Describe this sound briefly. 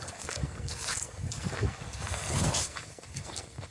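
Footsteps on beach sand, a short crunch with each step, while walking along the water's edge.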